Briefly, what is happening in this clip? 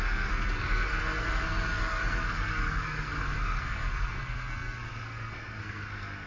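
Snowmobile engine running under way.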